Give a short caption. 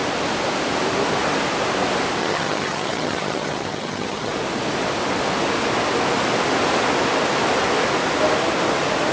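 Steady rushing hiss of sea water streaming past the hull of a cruise ship under way, swelling and easing gently.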